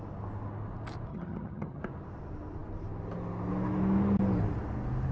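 Honda CB500F parallel-twin motorcycle engine idling steadily, then rising in pitch and loudness about three seconds in as it pulls away. The note drops back about a second and a half later.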